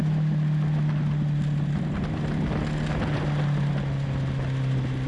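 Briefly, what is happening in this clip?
Four-cylinder sport-bike engine under way, with wind rush on the microphone.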